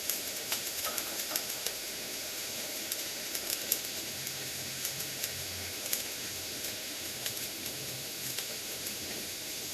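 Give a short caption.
Pabda fish curry gravy simmering in a pan as fried fish pieces are laid into it: a steady hiss with scattered small pops and crackles.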